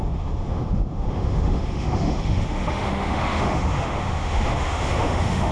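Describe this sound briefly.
Pickup truck driving through mud and standing water: engine rumble under tyres churning and splashing mud, with wind buffeting the outside microphone.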